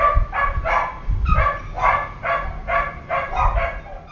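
Shelter dogs barking over and over, about two to three barks a second, with low rumbles now and then underneath.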